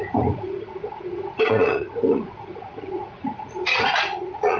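Steel bowl and spatula clinking and knocking against a steel kadai as dry moong dal is tipped in: sharp metal knocks about one and a half seconds in and again around four seconds, with lighter clinks between.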